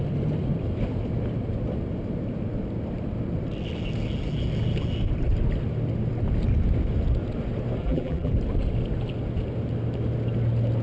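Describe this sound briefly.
Wind rumbling on the microphone over seawater lapping against jetty rocks, a steady noisy wash.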